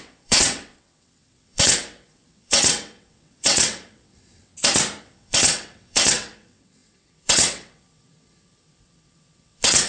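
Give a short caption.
An upholstery staple gun firing staples through burlap into the edge of a seat-back frame.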